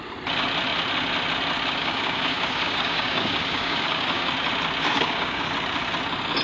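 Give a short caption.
Ford 4000 tractor engine running steadily.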